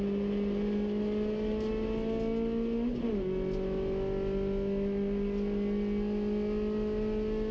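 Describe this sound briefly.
Metro-based race car's four-cylinder engine running hard, heard from inside the cabin.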